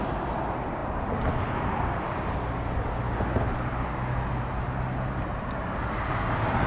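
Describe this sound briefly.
Road traffic on a wide multi-lane street.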